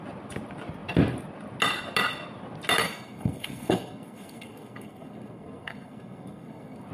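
Metal spoon knocking and clinking against a plate: about six sharp strikes in quick succession over a few seconds, some with a short ring.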